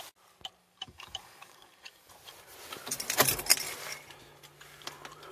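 Light clicks of buttons being pressed on an Opel Insignia's centre-console audio panel, with a brief cluster of louder clicks and rattling about three seconds in, over a faint steady hum.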